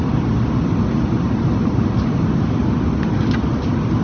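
Steady low rumble of airliner cabin noise in flight, the engines and airflow heard from a passenger seat, with a few faint clicks of a clear plastic food container being handled about three and a half seconds in.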